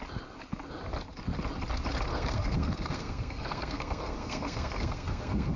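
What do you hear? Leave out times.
Mountain bike riding down a rough dirt trail: tyres rolling and the bike rattling, with frequent knocks over bumps, under a heavy rush of wind on the microphone.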